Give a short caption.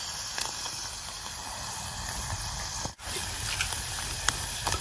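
Aluminum can stove burning under a steel pot with a steady soft hiss.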